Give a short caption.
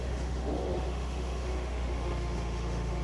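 Motorcycle engine running steadily with an even low hum while riding at a constant speed, with road and wind noise over a wet concrete road.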